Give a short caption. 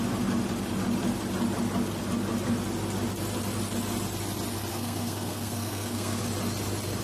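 Screw-and-washer assembly machine running, with its vibratory bowl feeder: a steady hum under a continuous noisy mechanical clatter.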